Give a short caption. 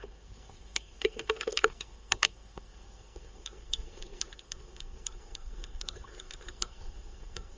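A metal stirring rod clinking and tapping against the inside of a glass beaker as sodium hydroxide is stirred into water to dissolve.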